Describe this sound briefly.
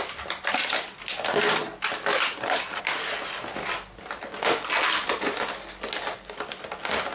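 Stiff clear plastic blister bubbles crackling and crinkling as hands pry them off their cardboard backing and open them: an irregular run of sharp clicks and crunches.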